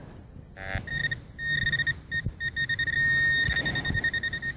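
Metal-detecting pinpointer beeping in short pulses that quicken and then become a steady high tone about three seconds in, as the probe closes on a metal object in freshly dug soil. A few faint knocks underneath.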